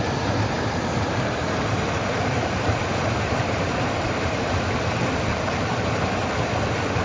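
Clear forest stream rushing over a small rocky cascade: a steady, even rush of water.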